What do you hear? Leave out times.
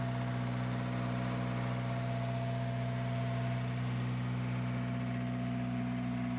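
Isuzu diesel generator engine running steadily, a low even drone with a strong fixed pitch.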